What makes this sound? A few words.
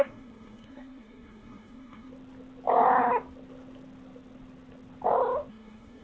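cat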